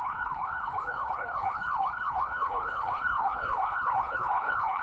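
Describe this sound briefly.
Several police escort sirens wailing together, their slow rising and falling sweeps overlapping.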